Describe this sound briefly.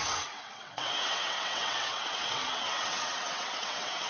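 Chainsaw cutting into a hardwood root burl in a series of long cuts, its pitch wavering and dipping as the chain bites. The saw stops several times between cuts and starts again at full speed.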